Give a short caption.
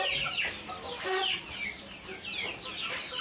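Birds chirping steadily in a dense stream of short, high, falling chirps.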